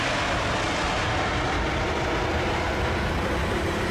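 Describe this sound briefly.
Jet noise from a Garuda Indonesia Boeing 777-300ER's two GE90 engines as the airliner touches down and rolls out on the runway, spoilers raised.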